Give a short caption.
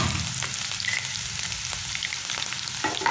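Chopped garlic, ginger and coriander stems sizzling as they fry in hot oil in a non-stick kadhai. Several sharp knocks against the pan.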